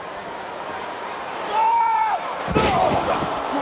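A wrestler's body slammed onto the ring in a two-handed chokeslam: one loud impact nearly three seconds in. A long drawn-out shout comes just before it, and arena crowd noise runs underneath.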